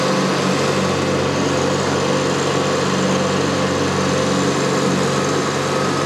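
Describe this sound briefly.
TYM T264 compact tractor's diesel engine running steadily at working speed while it drives and pulls a 5-foot PTO finish mower cutting grass.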